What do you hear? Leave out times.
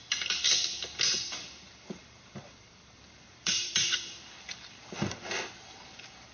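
Sharp metallic clicks and clinks in four short clusters from a wrench and socket on the Aerovee engine's crankcase nuts, as they are checked at 25 foot-pounds of torque.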